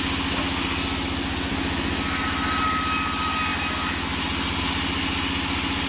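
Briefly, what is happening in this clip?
Large vertical band saw running while it rips a teak slab lengthwise. The sound is a loud, unbroken hum with a hiss over it.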